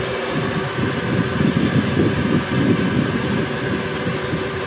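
Electric pedestal fan running close by: a steady whirring rumble of moving air with a faint motor hum.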